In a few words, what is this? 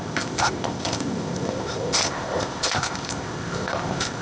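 slime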